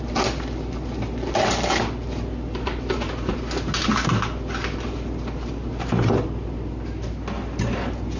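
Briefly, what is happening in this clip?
Scattered knocks and clinks of a glass mixing bowl of dough, covered in plastic wrap, being handled on a countertop, over a steady low hum.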